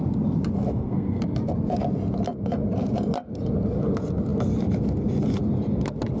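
Inside a Southern Class 377 Electrostar electric train running at speed: a steady low rumble of running noise, with scattered clicks, scrapes and rubs from the handheld phone being moved about.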